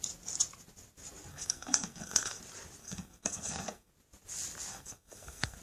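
A cat crunching and chewing treats: a run of small, irregular crunches in short clusters.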